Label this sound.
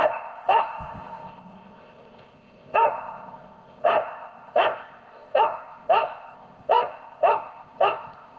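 dog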